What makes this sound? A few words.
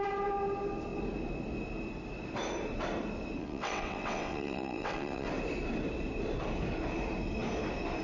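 subway train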